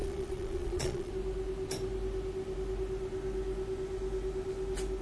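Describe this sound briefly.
Inside a moving tram: the low rumble of the car running along, under a steady electric hum held at one pitch.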